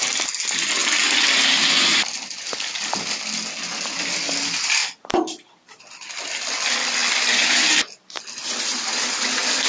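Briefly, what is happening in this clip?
Small DC motor of a homemade toy running at high speed, a rattly plastic buzz that cuts out and starts again several times.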